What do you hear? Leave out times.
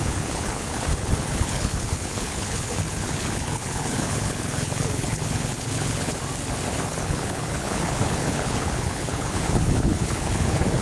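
Heavy rain pouring steadily onto a flooded street, with the rain splashing into standing water.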